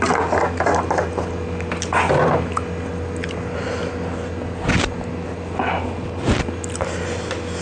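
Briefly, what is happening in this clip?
Close-miked mouth sounds of eating spicy noodles.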